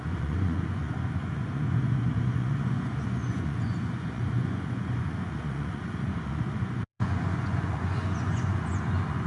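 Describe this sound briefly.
Steady rumble of road traffic.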